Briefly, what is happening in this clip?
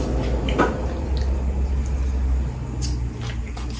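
Close-up chewing of crisp salad greens: crunches and wet mouth clicks, with a wooden fork tapping and scraping in a ceramic bowl.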